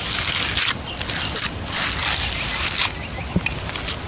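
Hands kneading and squeezing raw minced meat in a bowl, wet squelching in irregular bursts, with one light click a little past halfway.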